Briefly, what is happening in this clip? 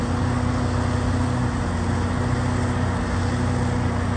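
Hitachi Zaxis 670 hydraulic excavator's diesel engine running steadily under working load as the machine digs and swings.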